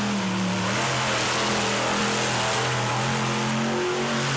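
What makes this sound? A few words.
monster truck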